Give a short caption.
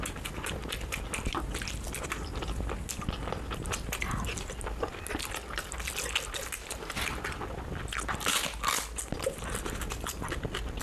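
Close-miked eating: steady chewing and mouth noises as egg masala curry and rice are eaten by hand, broken by several loud crunching bites into crisp papad.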